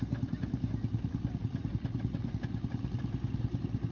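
Vintage tractor engine running steadily, with a rapid, even beat.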